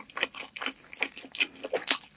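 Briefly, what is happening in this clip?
Close-miked eating sounds: a person biting and chewing fried fast food, with irregular crisp crunches and mouth clicks.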